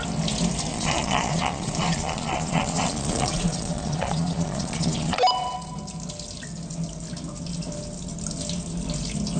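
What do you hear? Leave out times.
Kitchen faucet running, a steady stream of water splashing into a stainless steel sink, with a few short crackles over it.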